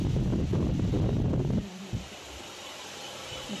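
Loud rustling and rubbing right on the microphone for about two seconds, as a German Shepherd's head and fur press against the phone. It then drops to a quiet background.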